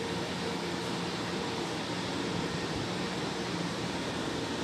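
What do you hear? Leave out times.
São Paulo Metro train at the platform, its motors and equipment humming steadily.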